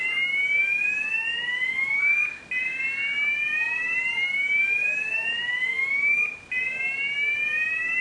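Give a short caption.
Building fire alarm sounding an evacuation signal.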